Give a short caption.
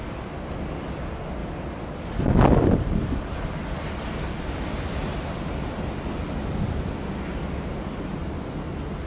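Surf breaking on a pebble storm beach, with wind buffeting the microphone.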